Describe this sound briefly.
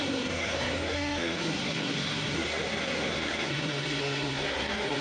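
BMW 700 RS's air-cooled flat-twin engine pulling hard uphill, heard from inside the cockpit.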